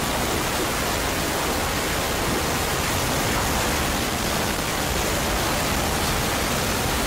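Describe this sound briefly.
Loud, steady wall of harsh static-like noise, made of many audio clips layered on top of each other and sped up until they blur together.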